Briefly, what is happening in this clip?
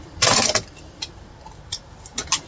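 Pliers cracking apart small plastic-and-brass electrical scrap.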